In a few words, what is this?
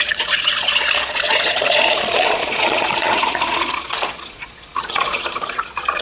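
liquid pouring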